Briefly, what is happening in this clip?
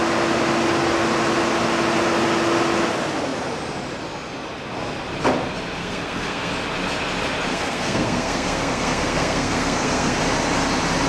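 Empty vertical feed mixer wagon driven by a tractor's PTO, its screw auger turning over on a test run to check that nothing rubs.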